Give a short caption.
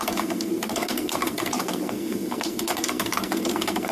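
Typing on a desktop computer keyboard: quick runs of key clicks broken by short pauses, over a steady low hum.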